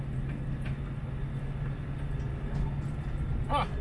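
Steady drone of a semi-truck's diesel engine and tyre and road noise heard inside the cab at highway speed, the tractor running without a trailer. A brief vocal sound comes from the driver near the end.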